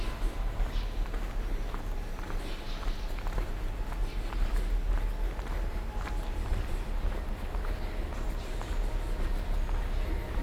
Carrer de lAlcalde Benjamí Cervera, Portbou, Girona, Spagna - PortBou Walk day1
Walking at PortBou on the trace of Walter Benjamin, September 28 2017 starting at 10 a.m. Bar Antonio, on the seaside, ramble, tunnel, out of tunnel, tunnel back, ramble, former Hotel Francia.
Portbou, Girona, Spain, 28 September, 10:00